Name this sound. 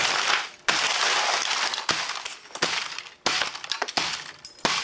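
laptop smashing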